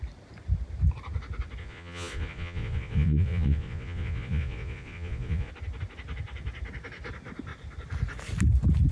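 A German Shepherd dog panting quickly and steadily, with its tongue out. A few low thumps come and go, the loudest near the end.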